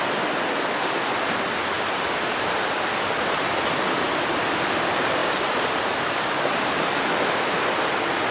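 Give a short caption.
Baltic Sea surf: small waves washing onto a sandy beach as a steady, even rush, with no single wave crash standing out.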